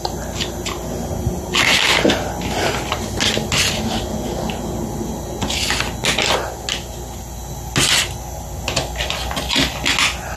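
Irregular light taps and clicks, some in quick clusters, from hands handling foam letter and number pieces on a hard board.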